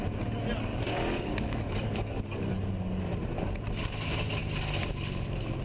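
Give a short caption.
In-cabin sound of a V8-engined BMW E36 rally car driven hard on a stage: the engine pitch repeatedly climbs as the car accelerates and falls back when it lifts or shifts, over steady road and tyre noise.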